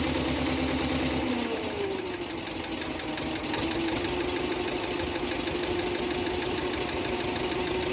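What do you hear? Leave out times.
Boat engine running steadily with a fast even beat.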